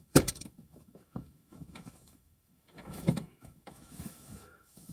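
Handling noises inside a car cabin: a sharp knock about half a second in and a heavier clunk around three seconds in, with light clicks and rustling between them.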